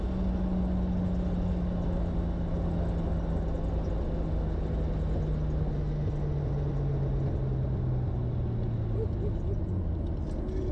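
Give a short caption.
Turbocharged 2JZ-GTE straight-six engine of a 1996 Lexus SC300, heard from inside the cabin, pulling hard through the gears of its CD009 six-speed.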